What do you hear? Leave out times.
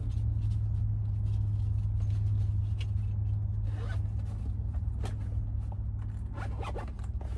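Zipper on a fabric organizer pouch being pulled in several short strokes, with rustling of bags and items being handled, over a steady low hum.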